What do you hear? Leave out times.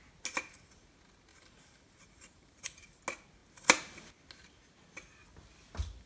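Small plastic and metal camera parts clicking and knocking as a mini tripod is screwed onto a GoPro in a metal case. The clicks are scattered and sharp.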